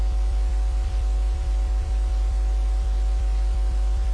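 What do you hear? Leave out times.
Steady electrical hum: a strong low drone with several fainter steady higher tones above it, unchanging throughout, over faint hiss.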